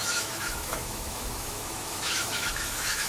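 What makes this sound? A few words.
frying butter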